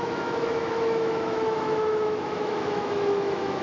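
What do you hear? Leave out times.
Perth electric suburban train running, a steady rumble of wheels and motors with a whine whose pitch slowly falls, the sign of the train slowing down.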